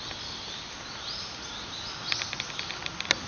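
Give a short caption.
Woodland ambience with frequent short, high chirping calls.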